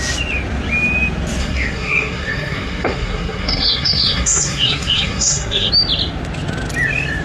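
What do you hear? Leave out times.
Small songbirds chirping and whistling in short, quick phrases, several calls overlapping, over a faint steady low rumble of outdoor background.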